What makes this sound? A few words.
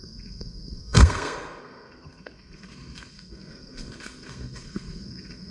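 gunshot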